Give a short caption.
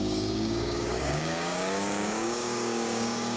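Straight-piped 8.2-litre Lamborghini V12 of a racing RIB catamaran under hard acceleration, very loud.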